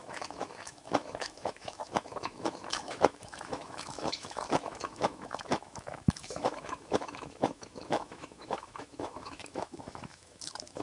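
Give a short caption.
Close-miked chewing and mouth sounds of a person eating Chapagetti black-bean instant noodles: a steady run of irregular wet clicks and smacks.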